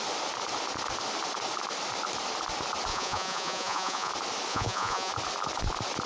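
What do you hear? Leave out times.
Heavy rain falling in a leafy forest: a steady hiss of rain with a dense patter of drops on leaves and close drops ticking.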